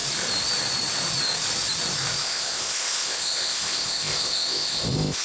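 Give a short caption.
Cordless drill boring a 35 mm Forstner bit into a wooden board: a steady high motor whine over the noise of the bit cutting wood.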